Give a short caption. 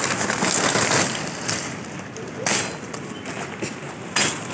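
Rustling and crackling of dry weeds and leaves close by.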